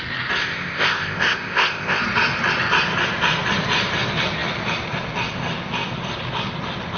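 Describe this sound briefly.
S-gauge American Flyer FlyerChief Polar Express Berkshire locomotive running under power, its onboard sound system playing steam-locomotive sounds.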